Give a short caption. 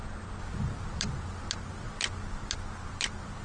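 Computer mouse button clicking.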